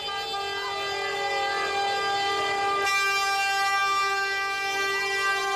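Horns sounding in long unbroken blasts, several notes at once, in celebration; the horn notes change abruptly about two and a half seconds in.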